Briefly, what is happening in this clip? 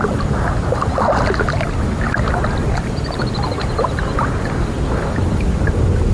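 Light knocks, clicks and rustles of a fishing kayak and its gear being handled.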